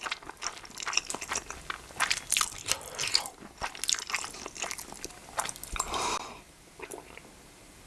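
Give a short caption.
Close-miked crunching and chewing of crisp food in the mouth.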